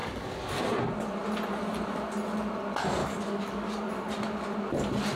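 Husky 18-inch rolling tool bag being pulled away on its wheels: a steady rolling rumble lasting about four seconds, with a sharp click midway.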